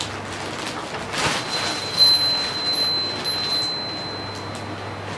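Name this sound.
cat toy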